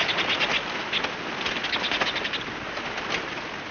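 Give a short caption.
A colony of little bent-winged bats in a cave, many squeaking and chittering at once.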